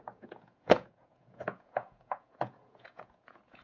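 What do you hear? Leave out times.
Cardboard box and clear plastic storage case handled and opened: rustling and sliding, with a series of sharp clicks and knocks from the plastic case.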